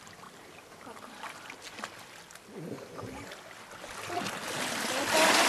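Water splashing from a person swimming breaststroke in shallow sea water, faint at first and growing louder near the end as the swimmer comes close.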